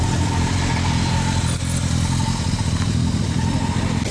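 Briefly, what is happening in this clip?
Engines of slow-moving vehicles passing at close range, a classic American car and a sport-touring motorcycle, giving a steady low engine note.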